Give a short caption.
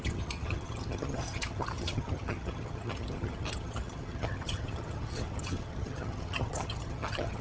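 Close-miked eating by two people: steady chewing of instant noodles and grilled chicken, with many small wet mouth clicks over a low steady hum.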